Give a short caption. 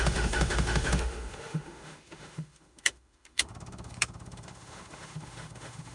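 Four-stroke, three-cylinder Renault Kwid car engine on a Mistral ultralight running loud.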